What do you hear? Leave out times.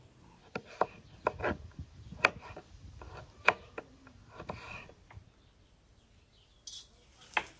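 Kitchen knife slicing carrots into thin strips on a wooden cutting board: irregular sharp knocks as the blade strikes the board.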